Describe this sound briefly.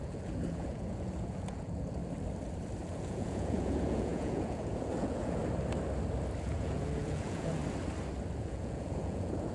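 Seaside ambience.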